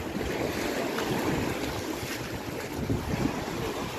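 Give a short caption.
Sea surf washing in over the shallows, with wind buffeting the microphone.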